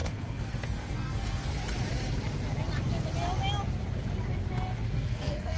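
Indistinct voices and chatter of a crowd walking past, over a steady low rumble.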